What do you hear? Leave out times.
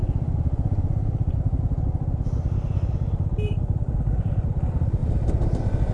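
Royal Enfield Himalayan's 411 cc single-cylinder engine running steadily while riding, heard from the rider's seat.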